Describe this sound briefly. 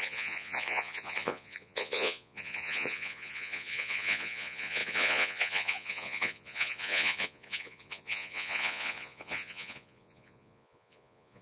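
Scissors cutting and tearing open a plastic mailer bag.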